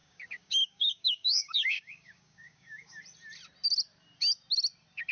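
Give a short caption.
Oriental magpie-robin (kacer) singing loudly and rapidly.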